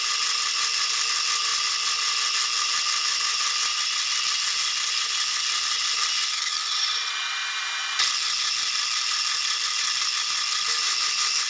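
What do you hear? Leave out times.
FYD-32 milling machine's cutter cutting a C45 steel bar: a loud, steady high whine of many tones.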